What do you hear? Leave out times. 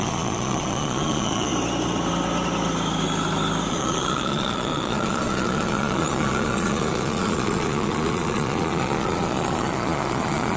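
JCB 3DX backhoe loader's diesel engine running steadily at low revs.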